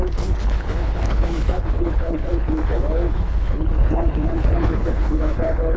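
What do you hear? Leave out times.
A voice speaking in the manner of an old radio broadcast, laid over a deep, steady low rumble from a dark-ambient drone.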